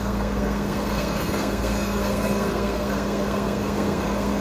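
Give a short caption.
Empty-can feed table and conveyor of a beverage can filling line running.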